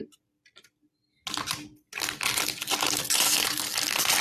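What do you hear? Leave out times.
A jumbo pack of baseball cards being torn open, its wrapper crinkling and the cards rustling as they are handled, in many short noisy bursts.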